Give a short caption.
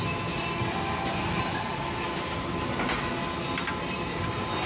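Busy buffet restaurant ambience: a steady low rumble with a few short clinks of metal serving tongs against trays and plates.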